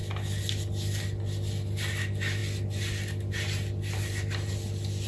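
Damp cloth rubbing around the rim and inside of a Dyson V15 vacuum's plastic dust bin in several soft, irregular wiping strokes, faint over a low steady hum.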